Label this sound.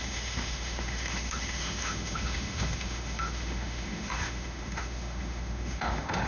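sizzling tempering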